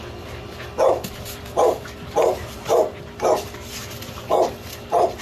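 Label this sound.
puppy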